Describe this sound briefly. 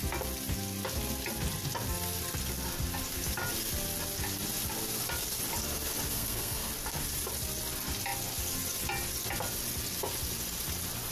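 Sliced onions and garlic sizzling in hot oil in a nonstick pot, with a steady hiss. A wooden spoon stirs them, giving scattered sharp clicks as it knocks against the pan.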